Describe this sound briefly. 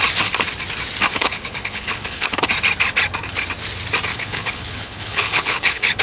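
Dry fallen leaves rustling and crunching in irregular bursts as two puppies run and wrestle through them.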